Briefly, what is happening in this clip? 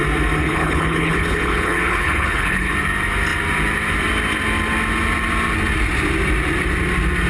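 Westfield sports car's engine at racing speed, heard from the open cockpit: the pitch climbs, drops back and climbs again as it runs up through the revs and shifts gear, over a steady rush of wind and road noise.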